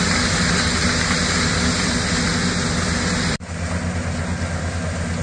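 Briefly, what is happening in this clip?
Borehole drilling rig running steadily with a low engine hum.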